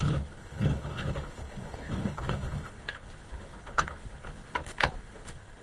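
Gloved hands handling SATA data cables and pushing their connectors into a desktop PC's motherboard ports: faint rustling with a few scattered small clicks, the sharpest about four and five seconds in.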